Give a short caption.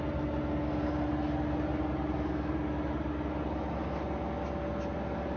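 Blanchard No. 20 vertical rotary surface grinder running, a steady machine hum with a held mid-pitched tone.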